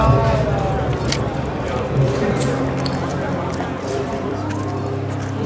berlin, skalitzer straße: 1st may soundwalk (3) - the city, the country & me: 1st may soundwalk (3)
1st may soundwalk with udo noll
the city, the country & me: may 1, 2011